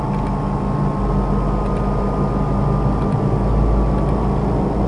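Steady low hum with background noise, a faint high tone drifting slowly downward, and a low rumble that swells about three and a half seconds in.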